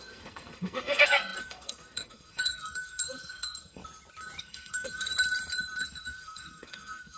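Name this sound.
goat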